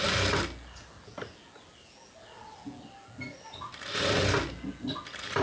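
Sewing machine stitching a puff sleeve onto a blouse in two short runs, one just after the start and one about three and a half seconds in, each lasting under a second. A few short clicks come between the runs.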